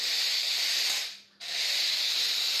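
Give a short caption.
Gesture-controlled 4WD twisting RC stunt car's electric motors and gearboxes whirring as it drives and spins on a hard floor: a steady high hiss-like whir that cuts out briefly a few times.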